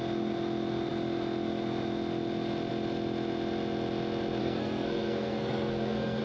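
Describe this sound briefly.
A 2015 Yamaha R1M's crossplane inline-four running through an Akrapovic exhaust at steady revs.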